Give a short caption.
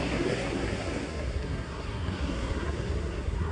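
Ocean surf on a sandy beach.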